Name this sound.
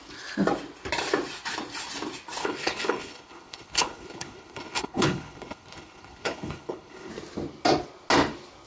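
ladle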